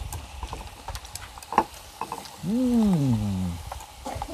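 Pork and fish sizzling on a tabletop grill pan, with chopsticks clicking against the pan and the food now and then. Just past halfway, a person's voice makes one drawn-out sound, falling in pitch, over the sizzle.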